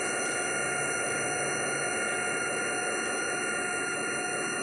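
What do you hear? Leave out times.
Model diesel passenger train running on the layout.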